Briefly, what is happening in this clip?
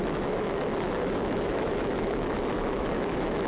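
Vintage R1–R9 subway cars running at speed through a tunnel, heard from inside the car: a loud, steady rumble and roar of wheels on rails and running gear.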